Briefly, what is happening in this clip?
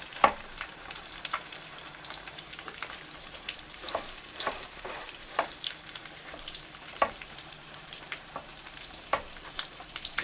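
French toast frying in butter in a pan: a steady sizzle scattered with sharp clicks and pops.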